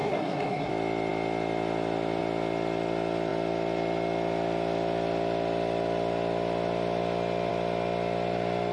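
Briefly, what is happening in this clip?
Stanley 1.5 HP, 5-litre, 10-bar portable air compressor running steadily with a motor hum as it fills its tank.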